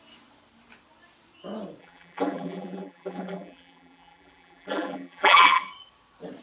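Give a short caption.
Dachshund puppy barking in a string of short barks.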